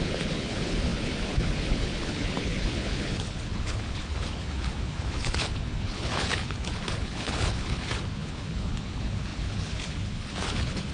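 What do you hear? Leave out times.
Dry leaf litter and twigs on a forest floor rustling and crackling under feet and hands, over a steady outdoor hiss.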